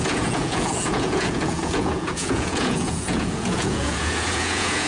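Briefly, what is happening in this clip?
Compressed-natural-gas AutoCar ACX garbage truck driving past close by, its engine and tyres making a steady roar with air-brake hisses.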